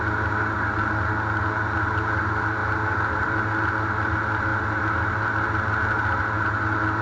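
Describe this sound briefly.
Airboat engine and propeller running steadily at cruising speed, loud and unchanging.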